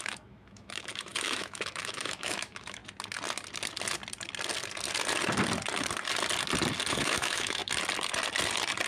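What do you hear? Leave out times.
Clear plastic wrapping around a pack of clay bricks crinkling as it is handled and opened.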